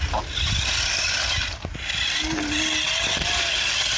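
Toy RC monster trucks driving on asphalt: the small electric motors and plastic gearboxes whir steadily, with a brief click about three and a half seconds in.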